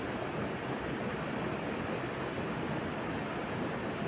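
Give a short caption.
Shallow stream rushing over rocks and small waterfalls: a steady, even rush of water.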